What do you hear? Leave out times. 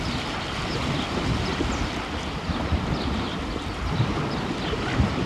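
Steady ambience of shallow tidal water and wind.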